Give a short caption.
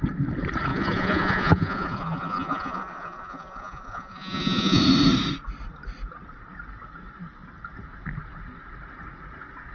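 Scuba diver breathing through a regulator underwater.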